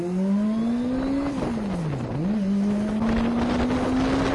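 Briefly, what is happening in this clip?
Kawasaki Ninja ZX-25R's small inline-four engine revving hard as the bike accelerates.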